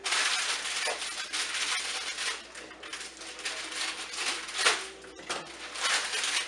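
Plastic crinkling and rustling with small clicks and clatters, from handling a bunch of plastic-sleeved ice pops. It starts about half a second in, with a sharper clack a little past halfway.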